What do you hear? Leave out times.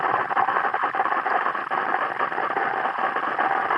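A steady drone with a faint hum in it, heard through water.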